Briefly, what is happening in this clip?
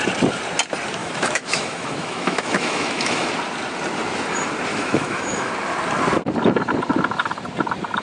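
Road and wind noise inside a moving vehicle.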